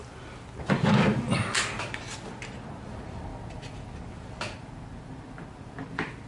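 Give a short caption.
Black plastic spring clamps being handled and clamped onto a longboard sander.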